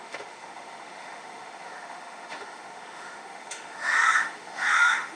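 A few light clicks as boiled corn is lifted out of a steel pan, then two loud, harsh calls about a second apart near the end, over a steady background hiss.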